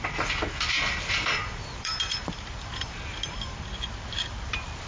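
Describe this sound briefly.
A hand tool working a fastening on the metal mounting rail of a solar-panel frame.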